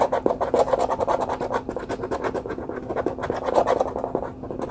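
Rapid scratching of the coating off a paper lottery scratch-off ticket: many quick back-and-forth strokes in a row, dying out just before the end.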